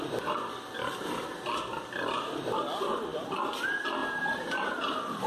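Many pigs in a farrowing barn grunting and squealing over one another, a continuous din of short calls. Just past the middle, a thin high note is held for about a second and then falls.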